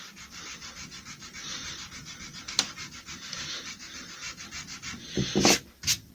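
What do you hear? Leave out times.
A coarse rubber eraser scrubbing pencil marks off a planed beech board, in quick back-and-forth strokes.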